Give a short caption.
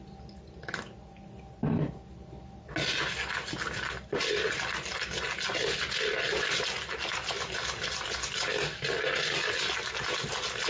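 A table knife mixing milk into cheese scone dough in a plastic bowl: quick scraping and clicking against the bowl.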